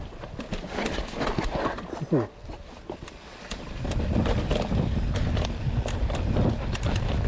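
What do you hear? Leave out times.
Mountain bike rattling and clicking as it rides over a rough dirt trail.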